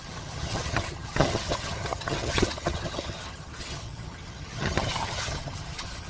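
Rustling of a jacket's fabric as it is pulled on over the head and shrugged onto the shoulders, with a few faint knocks in the first three seconds.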